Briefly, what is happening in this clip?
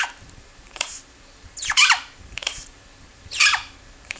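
Nanday conure squawking.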